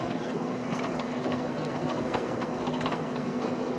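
Steady road noise inside a moving car's cabin: tyres running on the pavement with a steady low hum and faint irregular ticks.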